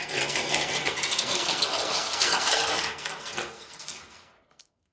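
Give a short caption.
Rusty scrap-metal furniture being dragged and broken apart.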